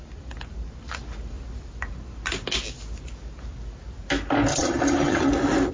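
Light clicks and taps of pens being capped and set down on a desk, two sharper ones about two and a half seconds in, then about a second and a half of rustling as the clear plastic pages of a ring binder are handled.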